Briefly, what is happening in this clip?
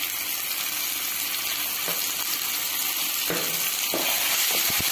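Sliced small onions and ginger-garlic paste sizzling in hot oil in a kadai, a steady hiss that slowly grows louder.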